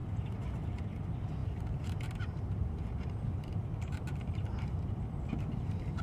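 Hands working a rubber vacuum hose onto the top fitting of an EGR valve among cramped engine-bay hoses and wiring: faint scattered clicks and rubbing over a steady low rumble.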